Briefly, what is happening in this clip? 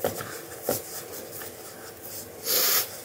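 Fingers pressing and patting crumbly pie-crust dough into a metal pan.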